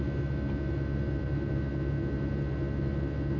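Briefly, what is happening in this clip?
Boeing 757-300 cabin noise beside the wing-mounted turbofan during the climb: a steady loud engine drone and buzz of several fixed tones over a low rumble of airflow, with a slow regular beat in the drone.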